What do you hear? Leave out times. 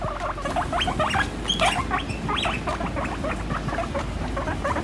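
Guinea pigs calling with a continuous run of short, rapid purring and rumbling sounds as they size each other up during bonding. In guinea pigs, such rumbling goes with dominance challenging.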